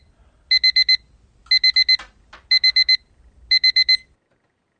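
Bedside alarm clock beeping in quick groups of four, about one group a second, then stopping about four seconds in as it is switched off.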